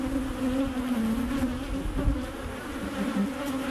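A mass of honey bees buzzing loudly around opened hive boxes, a continuous drone whose pitch wavers slightly as bees fly close to the microphone. The colony has been disturbed by the hive being opened and split, and is "mad".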